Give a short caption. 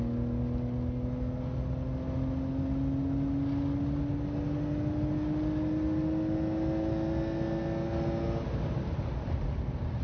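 A car's engine heard from inside the cabin under acceleration.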